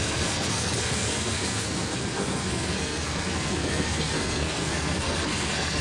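Freight cars of a BNSF coal train rolling steadily past on the rails: the even, continuous noise of steel wheels on track from a long string of coal hopper cars.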